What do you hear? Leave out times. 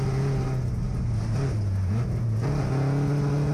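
Triumph Spitfire's four-cylinder engine on an autocross run, heard onboard.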